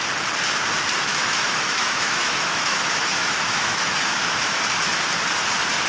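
Powerlooms running: a dense, steady mechanical clatter so fast and even that it blurs into a continuous rain-like noise.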